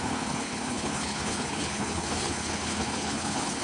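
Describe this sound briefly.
Engines of tree-service trucks running steadily, their speed stepping up and down a few times, with street traffic passing close by.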